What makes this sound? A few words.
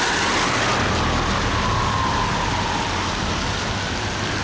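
fire engine siren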